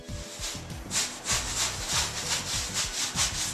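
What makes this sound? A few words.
sponge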